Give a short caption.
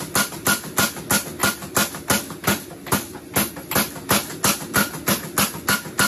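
Homemade 53 lb beam power hammer striking a hot steel bar.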